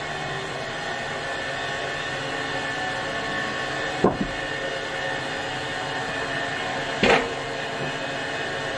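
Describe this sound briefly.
Belt-driven woodturning machine running while it cuts a round slice of log.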